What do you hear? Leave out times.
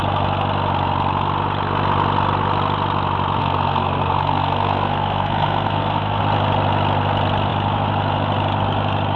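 Farmall Super MTA tractor's four-cylinder engine running steadily under load, pulling a Graham-Hoeme chisel plow through the soil.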